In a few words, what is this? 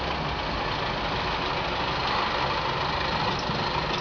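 engine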